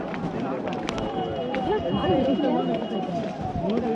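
Several people talking at once, their voices overlapping into chatter with no clear words.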